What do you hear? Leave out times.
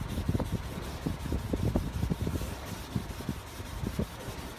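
Hand wet-sanding of polyester body filler on a car panel with sandpaper on a sanding pad, in quick back-and-forth scrubbing strokes.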